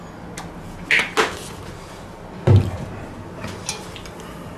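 Clicks and knocks of a sauce bottle being handled and set down on the kitchen counter, the loudest a dull thud about two seconds in.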